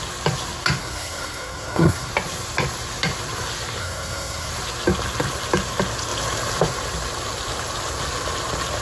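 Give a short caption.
Wooden spatula stirring string beans in a pot, knocking against the pot now and then at an irregular pace, over the steady sizzle and bubbling of the vegetables cooking in their own steam.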